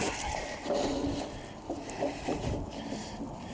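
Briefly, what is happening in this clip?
A rusted bolt being worked loose and out of the steel reach of an old farm wagon running gear, metal scraping on metal.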